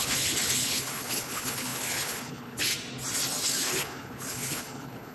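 Compressed-air blow gun hissing in bursts as a freshly turned part is blown clean: one long blast of about two and a half seconds, then three shorter ones. A steady low machine hum runs underneath.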